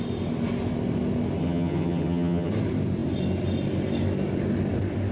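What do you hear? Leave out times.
Low, steady drone of an unseen engine, growing slowly louder.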